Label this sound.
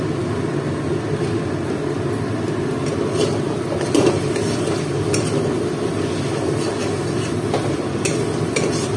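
frying pan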